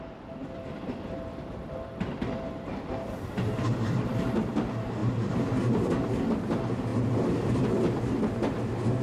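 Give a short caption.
Japanese railway crossing alarm ringing with a fast, steady, repeating tone as a Seibu electric commuter train passes.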